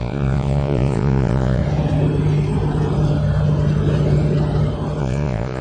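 Large bucket-wheel excavator running in an open-pit mine: a steady mechanical drone with a constant low hum under a rumbling noise, easing slightly near the end.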